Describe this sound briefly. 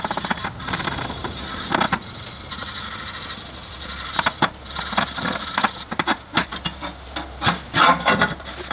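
Stainless steel square tube being scrubbed with a small wire brush: irregular scraping strokes with clicks and knocks on the metal.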